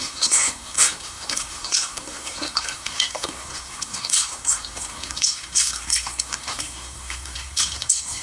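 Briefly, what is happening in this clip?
Close-miked chewing of a person eating red pepper strips, meat and noodles.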